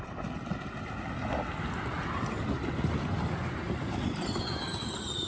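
Gravity racers coasting downhill, with wind rushing on the microphone and wheels rumbling over bumpy asphalt. Near the end a high whine slides down in pitch.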